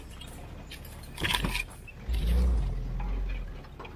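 Open military-style jeep crawling over a rocky forest track: a steady low engine rumble, a brief clatter about one and a half seconds in, then a heavier rumble for about a second and a half.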